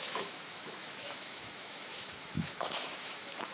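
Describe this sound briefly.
Steady high-pitched chirring of night insects, crickets.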